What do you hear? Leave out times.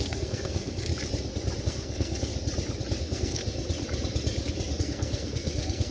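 A small engine running steadily at an even, low idle, with no change in speed.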